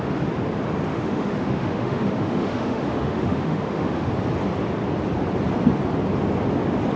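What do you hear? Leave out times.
Steady rushing noise of surf from waves breaking along a coral reef offshore.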